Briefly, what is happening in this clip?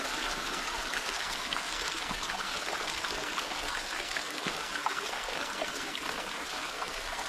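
Stream running steadily: an even, unbroken rush of water.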